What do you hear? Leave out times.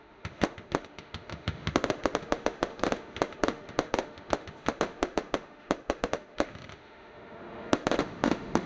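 Consumer fireworks compound battery firing: a rapid string of sharp shots and star bursts.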